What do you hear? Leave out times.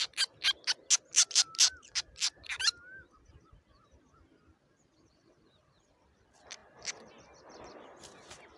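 Nestlings begging at a rufous treepie's nest.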